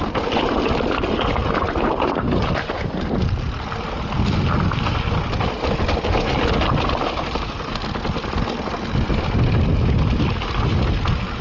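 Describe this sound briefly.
Electric mountain bike riding fast over a loose rocky trail: tyres crunching on stones and the bike rattling with a constant run of small knocks, over a rumble of wind on the microphone.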